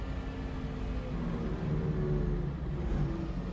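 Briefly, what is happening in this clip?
MAN 18.240 single-deck bus's six-cylinder diesel engine heard from inside the saloon.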